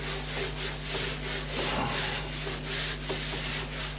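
Duster wiping marker writing off a whiteboard in repeated back-and-forth strokes, about two a second.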